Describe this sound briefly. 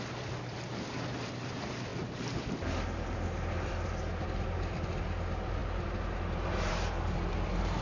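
Boat motor running steadily while water rushes past the hull and wind buffets the microphone.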